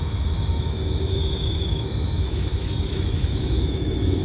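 Crickets trilling steadily at one high pitch over a low steady rumble, with a short, higher pulsing buzz near the end.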